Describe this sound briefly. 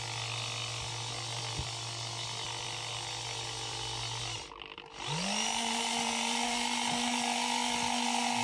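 Electric motor turning the 3D-printed plastic worm gear and gear wheel of an InMoov robot's stomach rotation, running with a steady whir.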